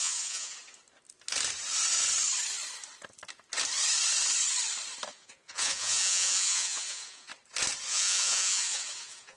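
Cordless drill/driver with a T30 Torx bit backing bolts out of a 722.6 automatic transmission's valve body, one bolt after another. A sharp click is followed by a second or so of high motor whirring that fades out, and this repeats about every two seconds.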